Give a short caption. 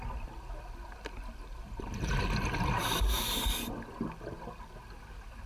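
A scuba diver breathing through a regulator underwater.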